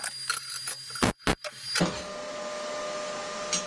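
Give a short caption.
Electric welding arc crackling in a few short runs as steel brackets are tacked onto a steel plate frame.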